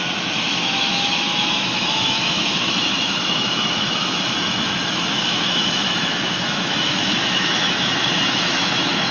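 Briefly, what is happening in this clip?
Medical helicopter's turbine engines running up on the helipad before lift-off.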